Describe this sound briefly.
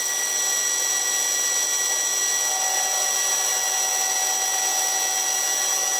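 Lathe facing a large metal flywheel disc: the machine's steady whine with a ringing hum from the disc, which is held only near its centre and close to chattering under a light cut.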